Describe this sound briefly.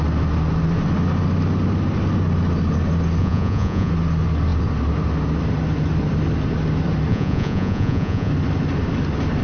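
Cummins ISC straight-six diesel of a 2002 Blue Bird CS transit bus, heard from inside the passenger cabin while the bus is driving. The engine note climbs, holds and drops several times as the bus accelerates and its Allison B400R automatic changes gear.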